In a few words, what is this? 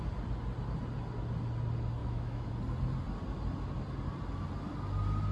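diesel train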